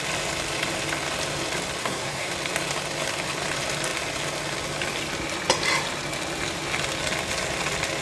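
Grilled saba mackerel fillets sizzling steadily in their own hot fish oil in a parchment-lined pan as teriyaki sauce is spooned over them, with a single short click a little past halfway.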